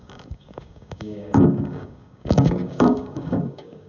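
Handling knocks and thuds as the camera is set in place: a few light clicks, then three loud knocks about one, two and two and a half seconds in, each with a short ringing decay.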